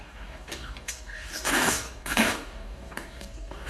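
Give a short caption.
Close-up mouth sounds of eating seafood in chili sauce: a quick, irregular run of wet smacking, sucking and chewing clicks, over a steady low hum.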